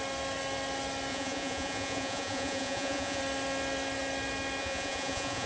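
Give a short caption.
Ground support equipment running steadily beside the airliner: the jet air starter unit and the ground air conditioning unit that feeds the cabin, a constant drone with several steady tones and no change in pitch.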